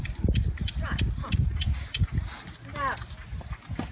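Irregular thuds and sharp clicks from a horse moving on the dirt of a pen, the loudest thud about half a second in. A single honking call sounds about three seconds in.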